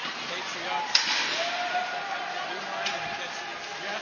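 Ice hockey rink crowd noise, with one sharp crack about a second in from play along the boards, and a voice holding a call for about a second and a half.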